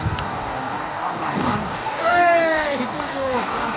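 A person's voice calls out one long, loud call whose pitch falls, a little over two seconds in, followed by a few shorter calls, over a steady outdoor hiss.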